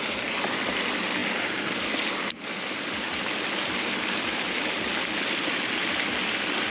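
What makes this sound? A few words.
water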